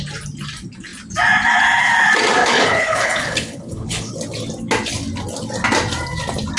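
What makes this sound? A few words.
rooster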